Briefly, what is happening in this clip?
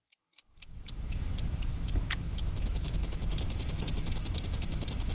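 Clock-like ticking over a low steady hum.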